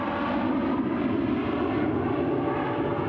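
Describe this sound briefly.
Two F-104 Starfighters' General Electric J79 turbojets passing overhead.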